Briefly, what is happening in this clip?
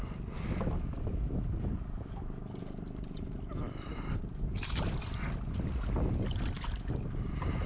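Boat motor running on open water, with wind buffeting the microphone.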